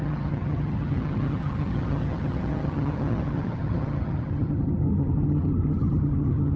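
Engines running with a steady low rumble. About four and a half seconds in, the sound shifts to a higher, steadier engine hum, and there is a short knock near the end.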